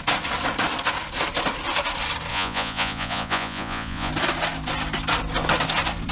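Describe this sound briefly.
Dense scraping, crunching and clattering as a burnt-out microwave's metal shell is dragged over dirt and gravel behind a slowly moving van, with tyres crunching on the gravel and the van's engine running low underneath.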